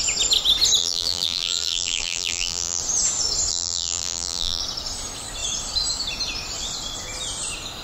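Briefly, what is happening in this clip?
A dense chorus of songbirds chirping and trilling without a break.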